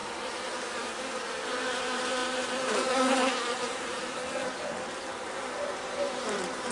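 Honeybees on an open hive frame buzzing in a steady, even hum. A brief sharper noise comes near the end.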